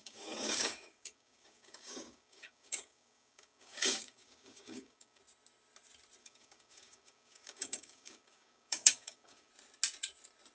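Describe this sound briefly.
Plastic and metal parts of an HP LaserJet M607 fuser assembly being handled, with its wiring worked by hand: scattered clicks and short rustling scrapes.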